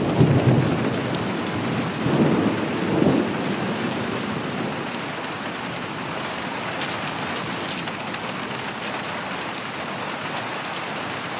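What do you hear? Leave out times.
Steady rain hissing throughout.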